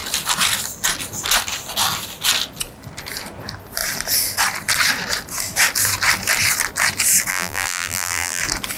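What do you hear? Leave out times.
Scissors cutting through thin pattern paper.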